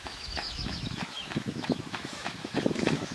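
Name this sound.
footsteps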